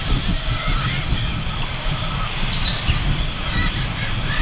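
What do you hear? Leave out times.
Rainforest ambience: scattered short bird calls and chirps.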